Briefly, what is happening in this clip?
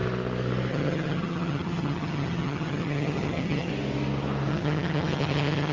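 A motor vehicle's engine running loud and steady at an even pitch.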